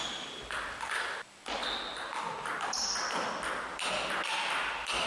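Celluloid-type table tennis ball struck back and forth in a rally: quick sharp clicks off the bats and table, several a second, some ringing briefly, echoing in a sports hall. The sound drops out for a moment about one and a half seconds in.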